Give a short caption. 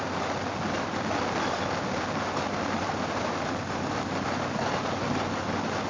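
A Harley-Davidson V-twin cruising steadily at highway speed, heard as a low, even drone under constant wind rush and road noise at a handlebar-mounted camera.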